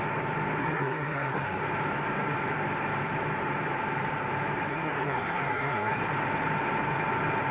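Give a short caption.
A tapping machine spindle running steadily as a tap cuts a thread under cutting fluid: a low hum with a thin steady whine over it.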